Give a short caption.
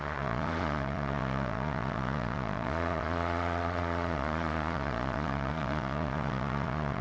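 The DF Goblin mid-engine kit car's Chevrolet Cobalt four-cylinder engine, heard from onboard while driving.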